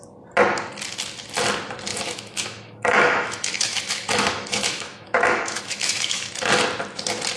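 A handful of plastic felt-tip markers clattering together against a tabletop, six times about a second apart. Each clatter starts sharply and ends in a brief rattle.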